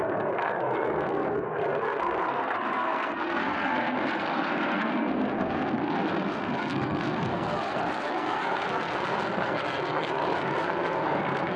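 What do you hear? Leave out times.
Eurofighter Typhoon's twin Eurojet EJ200 turbofans at full power with the afterburner lit: loud, continuous jet noise whose pitch sweeps up and down as the fighter moves around the sky.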